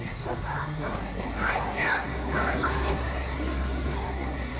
Lane, Zhōngzhèng Rd, New Taipei City - Traditional markets